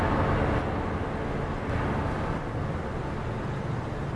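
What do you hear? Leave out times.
Steady outdoor background rumble, like distant traffic or engine noise, slowly fading.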